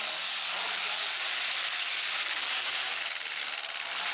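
Engines of several four-cylinder compact demolition derby cars running hard at high revs as they spin their wheels in the mud. A loud, steady din with no distinct crash.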